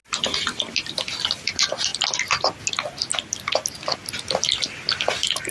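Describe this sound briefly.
Golden retriever puppies lapping and chewing a wet, milky mash from steel bowls.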